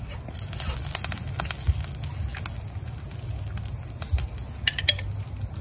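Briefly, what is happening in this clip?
Marinara sauce sizzling and crackling on the hot Blackstone griddle as it is spooned and spread over flatbread, with scattered small pops over a low steady rumble.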